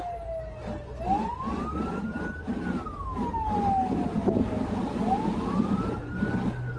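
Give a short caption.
Ambulance siren in wail mode, heard from inside the cab.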